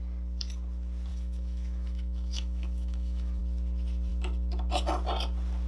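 A steady low electrical hum, with light scratching and rubbing of plastic and wire as a motorcycle turn-signal's wiring is worked out through the fairing. A short cluster of rustles and clicks comes about four and a half seconds in.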